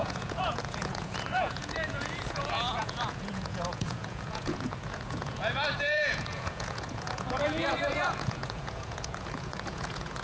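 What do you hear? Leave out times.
Football players calling and shouting to each other during play on an outdoor pitch.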